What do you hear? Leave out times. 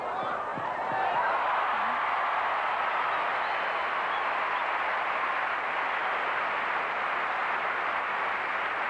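A few sharp pops of a tennis ball struck by rackets on a grass court.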